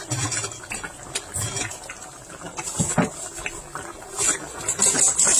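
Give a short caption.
Coconut-milk sauce simmering in a wok around fried tilapia and eggplant, with scattered small pops and crackles.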